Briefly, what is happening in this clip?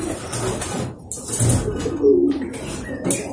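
A flock of domestic Andijan pigeons cooing, one low coo after another overlapping.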